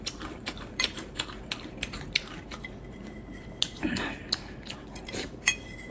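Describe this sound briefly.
Eating sounds: spicy noodles slurped and chewed.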